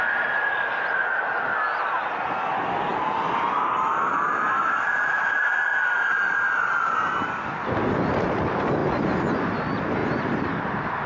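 Sirens of airport fire crash tenders wailing, two tones sweeping slowly up and down together. About seven and a half seconds in they give way abruptly to a gusty rumbling noise.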